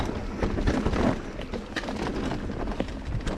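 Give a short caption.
Mountain bike riding down a dirt singletrack: a steady rush of tyres rolling over packed dirt and dry leaves, with frequent clicks and rattles from the bike over bumps.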